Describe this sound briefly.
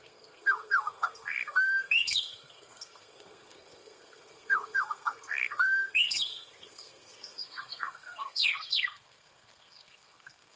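A colony of weaver birds calling at their hanging nests.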